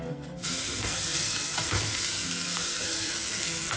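Chopped onions and coriander leaves sizzling as they fry in a non-stick frying pan, stirred with a wooden spatula, with a couple of short knocks of the spatula in the pan. The sizzle starts abruptly about half a second in.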